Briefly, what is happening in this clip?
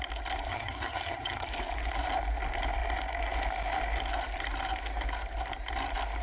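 Kona Coiler mountain bike riding along a gravel woodland trail, heard through a handlebar-mounted GoPro Hero 3: continuous tyre noise on the gravel with many small rattles and knocks from the bike and camera mount over the rough ground.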